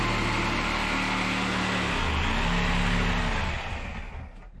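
Corded power drill running steadily at full speed. About two seconds in its pitch dips and bends as it takes load, and near the end it spins down and stops.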